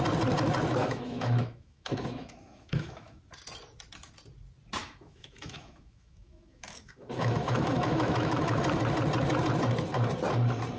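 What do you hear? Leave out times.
Janome HD9 sewing machine stitching a seam in stop-start runs.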